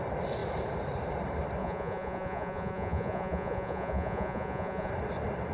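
Campfire burning, with faint scattered crackles over a steady rushing noise.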